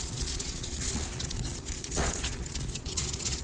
Sound effects > Natural elements and explosions
Tree branches break.